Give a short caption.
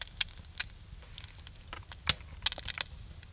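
Eggs frying in oil in a pan on a small wood stove: scattered pops and crackles over a low steady rumble, with taps and knocks as eggs are cracked and handled.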